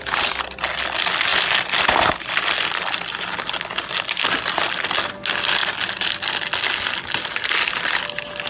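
Plastic Amazon mailing bag crinkling and rustling as it is pulled and torn open by hand. One much louder crackle comes about one and a half seconds in.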